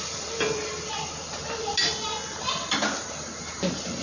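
Wooden spatula stirring chopped onions frying in oil in a steel pot, with light scraping and a faint sizzle as the onions brown. One sharp clack about two seconds in, with a few lighter knocks.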